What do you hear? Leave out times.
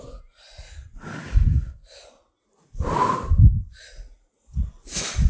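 A woman breathing hard with exertion during weighted lunge and hinge reps.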